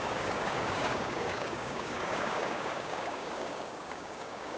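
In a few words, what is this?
ocean waves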